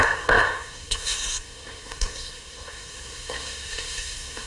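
Utensil scraping and stirring diced vegetables in a hot skillet: two sharp scrapes in the first half second and a softer one about a second in, over a faint sizzle.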